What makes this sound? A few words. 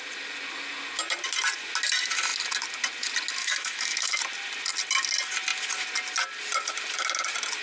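furnace parts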